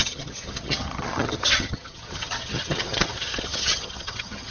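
Scattered light clicks, knocks and rustling from fishing rods, reels and clothing being handled, with no steady rhythm.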